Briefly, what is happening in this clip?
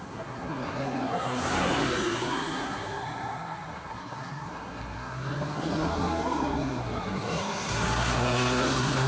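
City street traffic.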